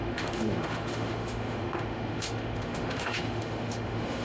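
Hands working a foam RC jet's wing against its fuselage to line up the screw holes: faint, scattered small clicks and rustles over a steady low hum.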